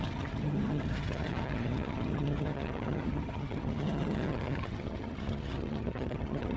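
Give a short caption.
Orbea Wild FS electric mountain bike riding fast over leaf-covered dirt singletrack. Wind rushes on the camera microphone, the tyres roll through dry leaves, and the bike rattles over the bumps.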